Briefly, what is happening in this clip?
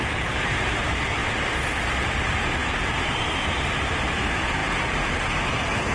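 Street traffic on a rain-wet road: a steady hiss of rain and tyres on wet tarmac.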